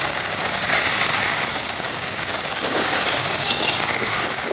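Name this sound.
jet engine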